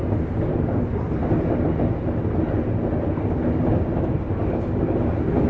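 JR East Shonan-Shinjuku Line electric train running along the track, heard from inside the driver's cab as a steady rumble of wheels on rail.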